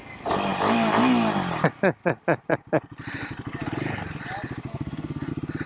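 Royal Enfield Himalayan 450's single-cylinder engine running at low revs, an even, rapid train of exhaust pulses through the second half, with the rider laughing over it.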